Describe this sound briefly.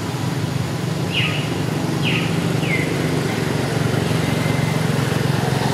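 Steady low outdoor hum.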